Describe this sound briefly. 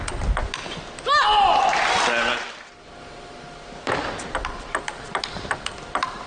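Table tennis rallies.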